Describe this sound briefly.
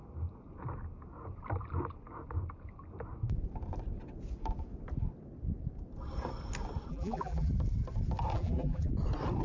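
Water lapping and sloshing against a fishing kayak's hull, with scattered small knocks and clicks of gear on board.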